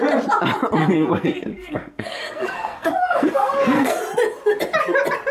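A few people laughing and chuckling together, with bits of unclear talk mixed in.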